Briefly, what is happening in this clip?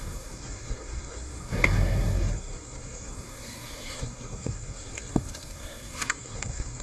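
Knife scoring a plastic panel: a series of short scratching strokes as the blade is drawn along the cut lines.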